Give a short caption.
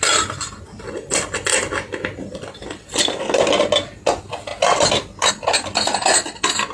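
Gold-plated metal bangles clinking and jangling against one another as they are handled and put down, in a run of light, irregular clinks.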